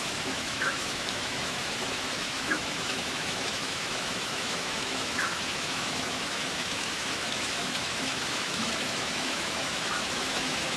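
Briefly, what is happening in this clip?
Heavy rain falling steadily on the ground and surfaces, a constant hiss with scattered sharper drop taps.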